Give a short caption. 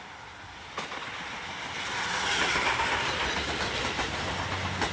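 Steam-hauled passenger train.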